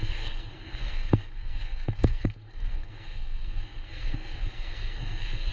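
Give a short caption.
Downhill mountain bike rolling fast down a dirt track, with wind buffeting the action camera's microphone and tyre hiss, broken by irregular sharp knocks and rattles as the bike goes over bumps.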